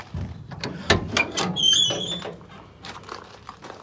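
A Chevy G20 van's side door being unlatched and opened: a click, a loud clunk about a second in, then a brief high squeak.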